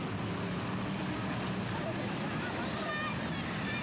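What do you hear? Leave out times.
A field of stock cars racing on a dirt oval, their engines running together in a loud, steady drone.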